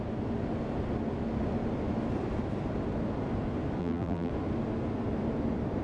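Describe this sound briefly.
Steady road and engine noise inside a moving car's cabin, with a faint steady hum.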